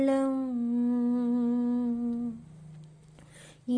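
A woman's voice singing a Tamil hymn unaccompanied, holding one long note that steps down slightly in pitch. It breaks off about two and a half seconds in for a short pause and breath, and the next phrase starts just at the end.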